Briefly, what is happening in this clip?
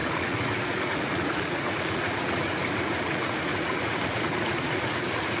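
Woodland river rushing over rocks and a small waterfall.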